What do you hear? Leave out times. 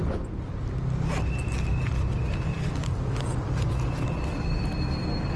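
Motor vehicle noise: a steady low rumble with a few sharp clicks.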